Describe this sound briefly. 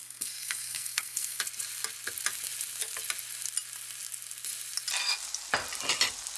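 Egg-coated pink sausage slices sizzling in oil in a non-stick frying pan over low heat.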